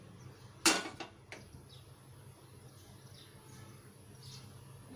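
Stainless steel frying pan on a gas burner clanks sharply once about a second in, followed by two lighter metal clinks, as a spoonful of ghee goes into it. A low steady hum runs underneath.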